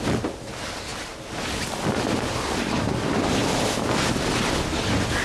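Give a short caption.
Bedsheets and a hospital gown rustling as a person turns over and settles into bed. There are a few soft swishes.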